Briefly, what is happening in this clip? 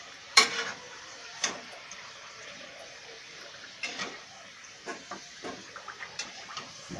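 A metal slotted spoon clinks and scrapes against a steel kadhai as kachoris are turned in hot oil.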